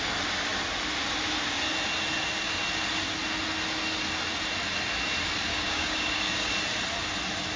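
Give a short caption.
An emergency vehicle's siren wailing.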